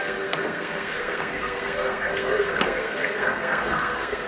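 Chopped vegetables sizzling in olive oil in a stainless steel pot as a spatula stirs them. The vegetables' water has cooked off, so they are now frying in the oil.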